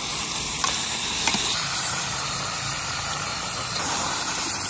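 Steady hiss of a small gas-cylinder burner under a steel karahi of cooking chicken, with a couple of light metal clinks about a second in as a slotted spoon tips chopped tomatoes and chillies from a steel platter into the pan.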